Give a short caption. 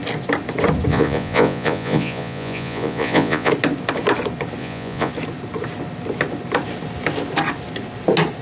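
Phillips screwdriver tightening the captive screws that hold a peristaltic pump to its metal bracket: a run of irregular small clicks and scrapes of the driver and the pump hardware being handled.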